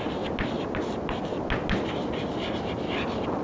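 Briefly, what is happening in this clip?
Chalk tapping and scratching on a chalkboard as letters are written.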